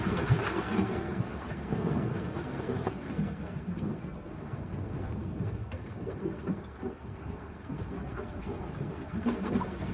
Marotta PU, Italia - dentro gli scogli
ho infilato il mio Zoom H2N dentro le cavità degli scogli, tenendolo con una mano, settato su MS